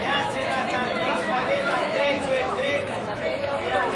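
Several voices talking over one another in a steady babble, no single voice standing out clearly.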